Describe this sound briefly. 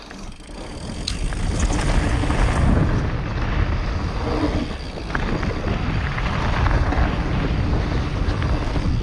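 Mountain bike ridden down a rocky dirt and gravel trail: wind buffeting the camera's microphone with a deep rumble, and the bike clattering and rattling over stones.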